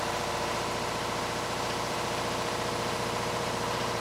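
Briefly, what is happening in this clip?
Onan MEP-003A 10 kW military diesel generator running.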